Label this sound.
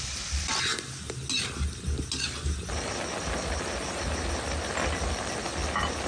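stir-fry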